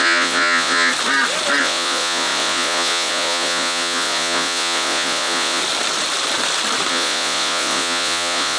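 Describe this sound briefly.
Steady rush of flowing water.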